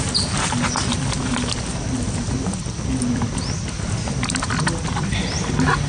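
A few short, high chirps rising in pitch, from a small animal, with scattered light taps and a faint steady low hum.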